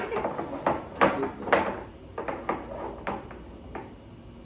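Small glass baby food jars knocking and clinking against each other and sliding on a wooden table as they are shuffled by hand. There is a quick run of light clinks that thins out after about four seconds.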